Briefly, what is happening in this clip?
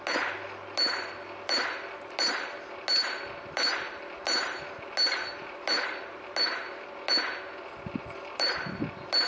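Hand hammer forging a glowing piece of railroad rail head, high-carbon steel worked near welding heat, on a steel anvil block.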